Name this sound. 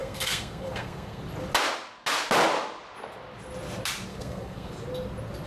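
rifle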